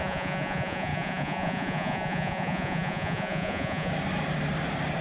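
Steady outdoor street background: an even low hum under a constant hiss, with no distinct events.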